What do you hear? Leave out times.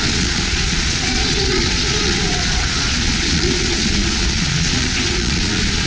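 Steady rush of an indoor waterfall and water sheeting over a ledge into a pool, with voices of other people faintly in the background.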